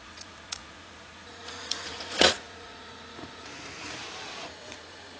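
Light clicks and a sharp knock from the plastic underbody panel and its fasteners being handled, then a cordless drill running briefly on an undertray fastener.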